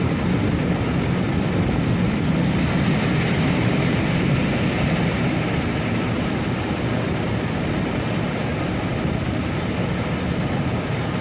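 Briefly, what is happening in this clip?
Charter train's coaches running along the line, heard from just outside an open window.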